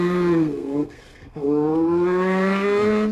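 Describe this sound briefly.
A man imitating a Honda Civic driving off with his voice.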